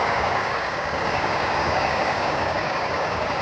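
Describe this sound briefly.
Indian Railways WAP-4 electric locomotive and express coaches passing at high speed: a loud, steady rush of wheels on rail.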